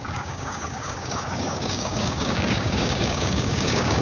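A sled dog team and its loaded sled running over packed snow, with wind on the microphone. It makes a rushing, scuffing noise that grows steadily louder.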